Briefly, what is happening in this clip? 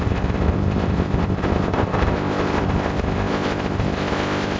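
Strong wind buffeting the phone's microphone in a steady low rumble.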